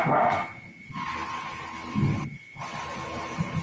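A pet dog barking in the background of a video call: two quick barks right at the start, then a softer one about two seconds in.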